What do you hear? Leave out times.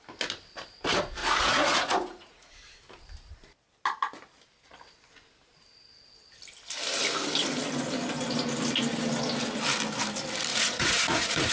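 Wet purple-dyed sticky rice and its soaking water poured from a plastic basin into a cloth-lined aluminium basin.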